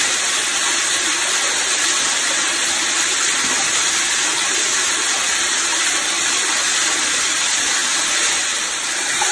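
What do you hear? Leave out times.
Small mountain waterfall splashing steadily onto rocks and a shallow pool, an even, unbroken hiss of falling water.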